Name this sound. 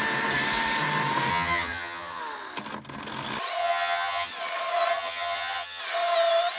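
chainsaw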